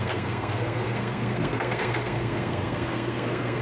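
Steady low hum of aquarium pumps and filtration, with a few light clicks and knocks from the plastic tub holding the stingray being handled, one near the start and a short cluster about two seconds in.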